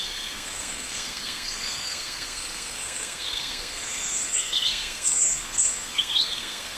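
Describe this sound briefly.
Many small birds chirping and twittering in quick short calls and trills, over a faint steady hiss.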